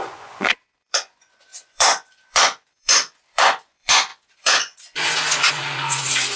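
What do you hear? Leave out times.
Concrete floor being broken up.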